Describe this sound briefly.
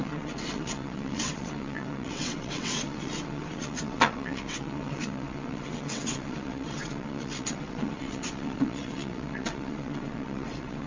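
Kitchen knife peeling the skin off a sweet potato: a run of short, light scraping strokes, with a couple of sharper clicks, over a steady low hum.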